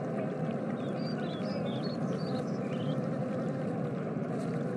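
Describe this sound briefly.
A steady, faint rushing noise like running water.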